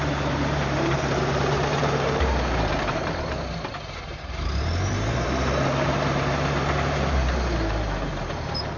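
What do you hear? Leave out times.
International Dresser TD8E crawler dozer's diesel engine running under the operator's hand, its speed falling away and climbing back several times as the machine is moved.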